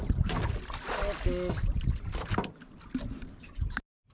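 Water splashing and lapping around a small outrigger fishing boat, with knocks and clatter of the line and gear being handled and a low rumble, loudest in the first two seconds. The sound drops out briefly near the end.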